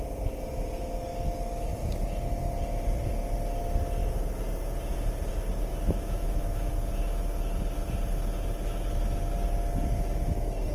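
Electric multiple unit standing at the platform, its onboard equipment humming steadily with a low rumble underneath; the hum fades away near the end.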